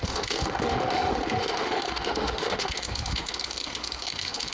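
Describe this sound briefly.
Steady rain falling on a patio, a dense patter of drops with no break.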